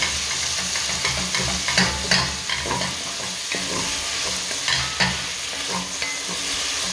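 Minced meat frying in oil in a nonstick pan, sizzling steadily. A wooden spatula stirs and breaks up the meat with many small scrapes and taps.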